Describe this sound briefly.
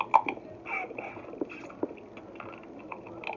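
Eating crab legs: chewing and smacking on crab meat, with short sharp clicks and snaps from handling the legs.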